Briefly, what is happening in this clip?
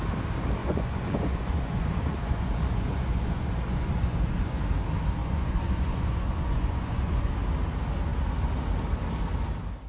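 Steady road and wind noise of a vehicle driving at highway speed, heard from inside the cab: a dense rumble heaviest in the low end.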